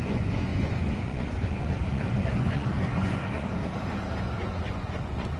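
Passenger coaches of a steam-hauled train rolling past on the track: a steady low rumble of wheels on rail, with a few light clicks in the second half as the last coach goes by.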